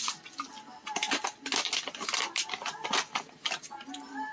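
Crinkly plastic snack bag rustling as a hand reaches in, a quick run of sharp crackles and rustles.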